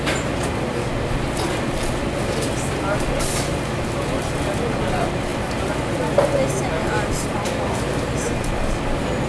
Capturing the chaos of Starbucks by placing the recorder near the ordering station.